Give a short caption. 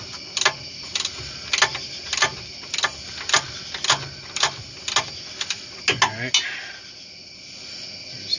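Hand ratchet wrench clicking in irregular runs as a power steering rack mounting bolt is loosened.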